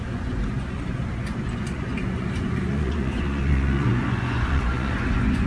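Steady low background rumble with a faint hum, with a few faint ticks over it.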